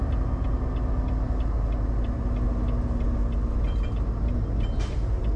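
Steady rumble of a semi-truck's engine and road noise inside the cab while descending a steep downgrade. A light tick repeats about three times a second, and there is a short hiss about five seconds in.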